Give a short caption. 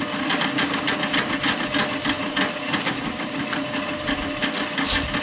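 Mechanical running noise from a 1961 Zetor 25 tractor's engine and the electric starting cart coupled to its crank: a dense, rapid rattle over a steady hum.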